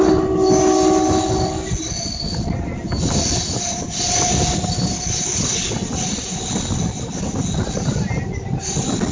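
A train horn sounds for about the first two seconds, then the running noise of a moving passenger train continues: wheels rumbling and clattering on the rails, with a high-pitched wheel squeal through much of it.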